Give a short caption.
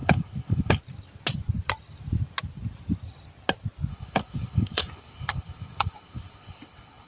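Machete chopping cassava stems into short cuttings.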